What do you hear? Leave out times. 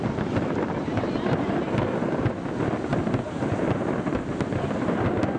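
Fireworks barrage: many aerial shells bursting in a dense, unbroken run of booms, loud and continuous with no pauses between bursts.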